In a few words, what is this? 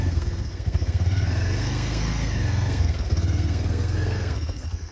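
engine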